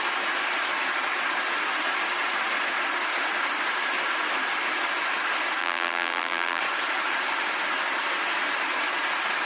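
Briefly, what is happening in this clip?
Several rope braiding machines running at once: a loud, steady mechanical din with a few faint steady tones in it.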